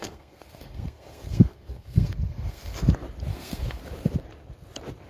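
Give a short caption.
Footsteps through dry grass, with rustling and irregular handling knocks; a few sharper knocks stand out.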